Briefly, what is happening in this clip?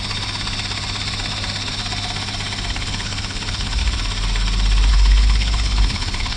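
3Shape TRIOS intraoral scanner running steadily while scanning: a constant high-pitched whir with a low hum beneath it.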